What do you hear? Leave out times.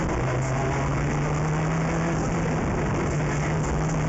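Rally car engine driven hard, heard from onboard.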